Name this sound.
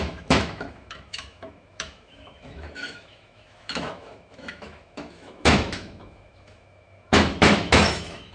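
compressor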